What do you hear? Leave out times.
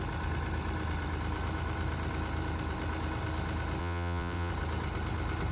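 Diesel engines of a Sonalika DI-35 tractor and a JCB 3DX backhoe loader running steadily together, with a deep, even hum.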